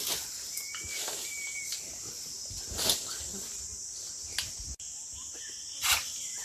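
Insects chirring in a steady, high-pitched drone, with a few scattered knocks and rustles over it.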